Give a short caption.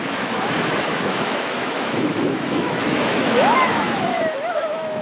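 Small sea waves breaking and washing over the shallows at the shoreline, a steady rushing surf, with wind buffeting the microphone.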